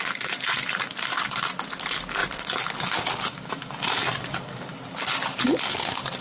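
A bag of small star-shaped sequins being handled: crinkling and rustling, with many quick little clicks as sequins spill out. It eases off for a moment about halfway through.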